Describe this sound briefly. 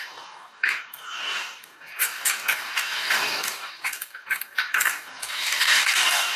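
Scattered small plastic clicks and rustling from gloved hands handling wiring and plastic parts behind a car headlight, with brief quiet gaps between bouts of handling.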